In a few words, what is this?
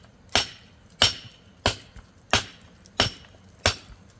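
tamping bar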